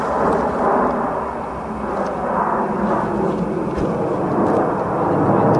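Turbojet engines of the Snowbirds' formation of nine Canadair CT-114 Tutor jets flying overhead: a steady, dull rush of jet noise that rises and falls slightly.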